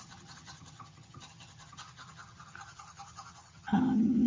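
Derwent Lightfast coloured pencil shading on paper: faint, steady scratching of repeated back-and-forth strokes as colour is laid down. Near the end a brief louder vocal sound cuts in.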